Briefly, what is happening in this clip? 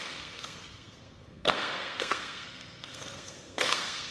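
Ceremonial drill rifles being spun and handled.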